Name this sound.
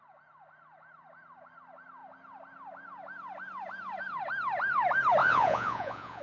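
siren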